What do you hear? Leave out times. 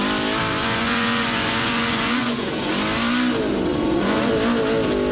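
Supercharged Yamaha RX1 snowmobile engine running hard as the car is driven, its pitch holding, rising and dropping several times.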